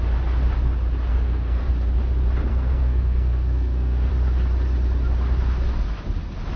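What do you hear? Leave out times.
Toyota Land Cruiser FZJ80 driving off-road: its 4.5-litre inline-six engine running low under a loud, steady rush of noise.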